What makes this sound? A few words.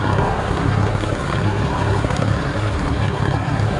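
motorcycle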